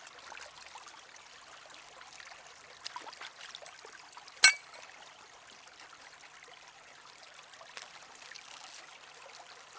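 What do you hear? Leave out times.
Shallow river water trickling steadily over stones, with occasional sharp clicks from a knife cutting a banana blossom.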